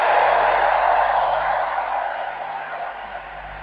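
Crowd noise from a congregation: an even, hiss-like wash of many voices or hands that fades away over about three seconds after a prayer's close.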